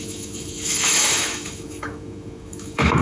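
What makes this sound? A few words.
spoon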